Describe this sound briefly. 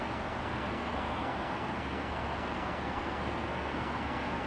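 Madrid Metro Line 5 train running between stations, heard from inside the carriage: a steady, even running noise with a constant low hum underneath.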